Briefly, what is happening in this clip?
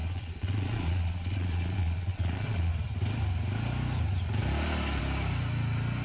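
Motor scooter engine running and revving as the scooter is worked through deep mud.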